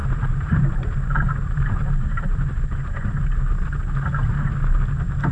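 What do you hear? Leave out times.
Water lapping and slapping against a small fishing boat's hull under a steady rumble of wind and water, with frequent light knocks.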